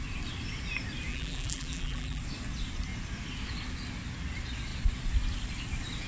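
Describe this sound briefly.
Small birds chirping faintly.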